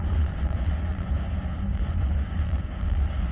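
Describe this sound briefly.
Steady road and engine drone of a car travelling at speed, heard from inside the cabin, with a heavy low rumble under the tyre noise.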